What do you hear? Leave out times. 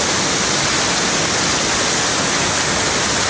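Whitewater rapids rushing steadily over rocks.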